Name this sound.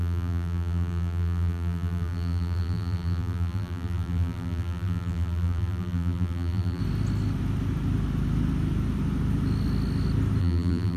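motor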